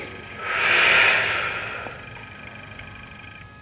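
A man taking one deep, audible breath through a side-bend stretch, lasting about a second and a half.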